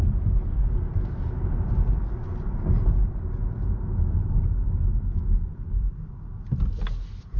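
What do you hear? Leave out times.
Tyre and road rumble inside the cabin of a Volvo EX30 electric car as it drives through town and slows down, with no engine note.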